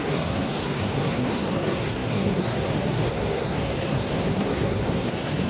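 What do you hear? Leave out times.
Mountain stream rushing over rocks and pouring through small cascades between boulders: a steady, even rush of water.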